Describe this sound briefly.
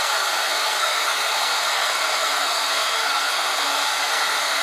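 A hot-air soldering tool blows steadily, a loud even hiss with a steady hum underneath.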